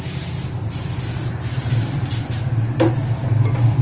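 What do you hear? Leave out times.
Metal spoon scraping and stirring through thick cake batter of flour, oil and sugar in a glass bowl, in short uneven scraping strokes.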